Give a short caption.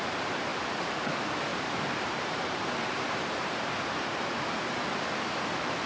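Rain hitting the roof, a steady even hiss.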